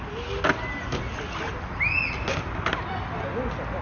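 BMX bike rolling on a concrete skatepark surface: a steady rumble from the tyres, with a few sharp clicks and knocks and a short squeak about two seconds in.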